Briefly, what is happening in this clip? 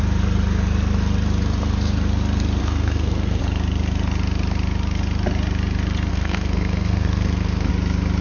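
Steady low hum of an engine running at constant speed, with a few faint ticks over it.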